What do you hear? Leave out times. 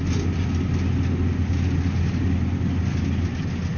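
Ordinary (non-air-conditioned) bus heard from inside the cabin while driving: a steady, loud engine hum and road rumble.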